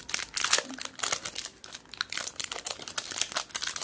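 Thin plastic jewellery packet crinkling and crackling irregularly as it is handled and opened to take out a pair of earrings.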